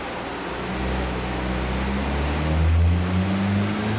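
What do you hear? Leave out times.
Car engine making a pull on a chassis dynamometer.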